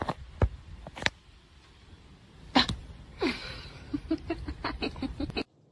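A German Shepherd sneezing: a sharp sneeze, then a quick run of short snorting pulses that stops abruptly.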